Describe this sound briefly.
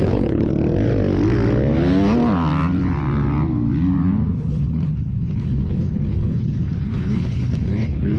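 Motocross dirt bike engine heard up close from the rider's own bike, revving up and down as it is ridden hard, its pitch rising and falling again and again through throttle and gear changes.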